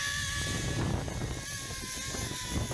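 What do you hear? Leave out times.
Zipline trolley pulleys running along the steel cable.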